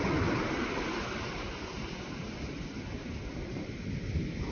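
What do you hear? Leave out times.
Surf washing in on a beach, with wind buffeting the microphone.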